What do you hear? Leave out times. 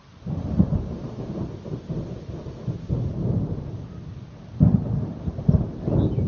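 Thunder.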